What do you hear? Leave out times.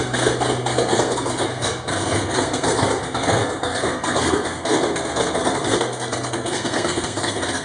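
Chevrolet V8 on open headers idling with the lumpy beat of a Comp Cams Big Mutha Thumpr camshaft.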